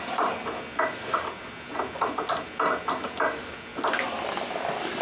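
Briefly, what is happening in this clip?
Socket wrench clicking and clinking in irregular, fairly quiet ticks while loose head bolts are turned out of a single-cylinder flathead engine's cylinder head. The bolts were only finger tight, which the mechanic takes as the reason the head gasket leaks.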